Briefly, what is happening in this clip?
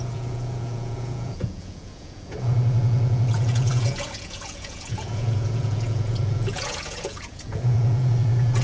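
Electrolux EWT705WN washing machine agitating its wash load.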